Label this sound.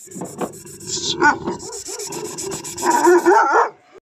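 dog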